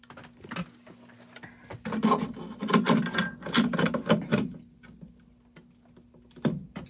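Clicks, rattles and scraping of the plastic parts of a Fire-Lite BG-12LX fire alarm pull station as it is handled and fitted back together on its wall mount. A quiet start gives way to a busy run of clicks and rattles, a lull, then more near the end.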